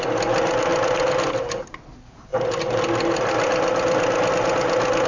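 Sewing machine stitching a patchwork seam, a steady motor hum with rapid needle strokes. It stops for under a second about one and a half seconds in, then runs on at the same speed.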